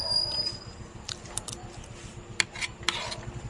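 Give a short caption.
A metal spoon and fork clink and scrape against a ceramic plate many times, some strikes ringing briefly.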